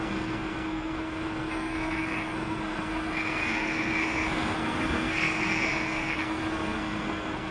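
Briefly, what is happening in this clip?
Jet ski engine running steadily while under way, over the rush of water, with a few brief louder hisses now and then.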